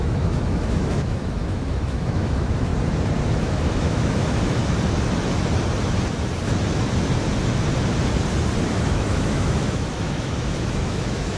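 Gullfoss waterfall: heavy white water rushing over the rock steps close by, a loud, steady roar of water noise with a strong low rumble.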